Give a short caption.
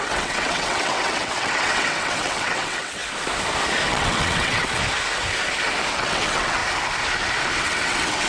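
Skis running and scraping over packed, groomed snow on a downhill run: a steady rushing hiss.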